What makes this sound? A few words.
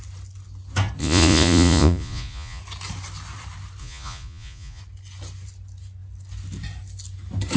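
sewing machine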